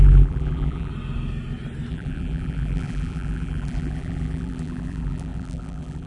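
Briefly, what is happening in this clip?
4x4 engine drone while driving along a rough dirt track.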